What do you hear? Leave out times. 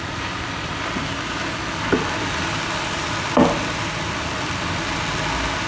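Keerai greens frying without oil in a kadai: a steady sizzle.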